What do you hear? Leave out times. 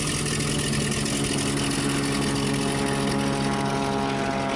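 Light propeller aircraft's piston engine droning steadily.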